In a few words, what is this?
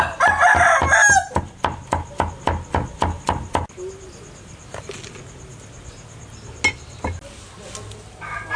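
knife chopping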